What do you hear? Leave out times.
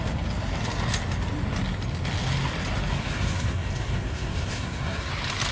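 LGB Draisine 2001 G-scale model handcar running along garden-railway track: its motor and gears whirr, with many small clicks from the wheels on the rails.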